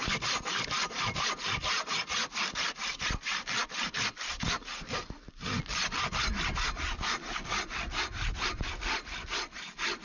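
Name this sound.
hand saw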